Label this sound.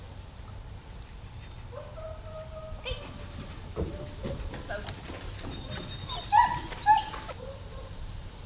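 insects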